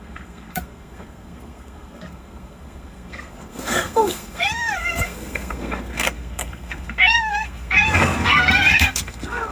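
A domestic cat meowing several times, with drawn-out calls that rise and fall, first about four seconds in and then again more loudly near the end. A few short knocks come in between.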